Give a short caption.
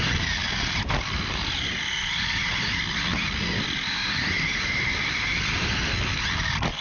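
Onboard sound of a 1/10 scale electric 4WD RC buggy racing on a dirt track. The motor and drivetrain whine rises and falls with the throttle over a rough rumble from the tyres and chassis on the dirt.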